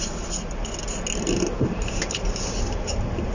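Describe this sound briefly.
Origami paper being folded by hand: faint rustling and rubbing as a flap is brought in and its crease pressed down.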